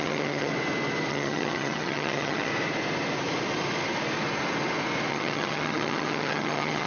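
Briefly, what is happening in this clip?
Engine and road noise inside the cab of a heavy vehicle driving on an unpaved road, loud and steady.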